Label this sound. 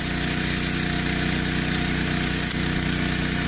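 small engine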